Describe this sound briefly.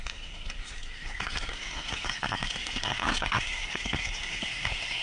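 Chainsaw cutting into a spruce trunk under load.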